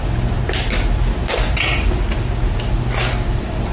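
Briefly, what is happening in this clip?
Craft scissors snipping through a paper plate: a scattered series of short, faint snips with pauses between, as small holes are cut out.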